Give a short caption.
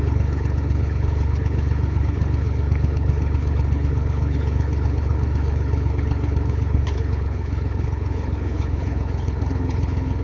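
Engine of the vehicle towing a sand-loaded trailer, running steadily under load.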